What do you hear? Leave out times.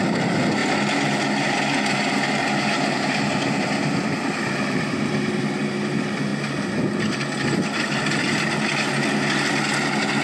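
Engine of a Toro out-front riding mower running steadily as it drives across grass.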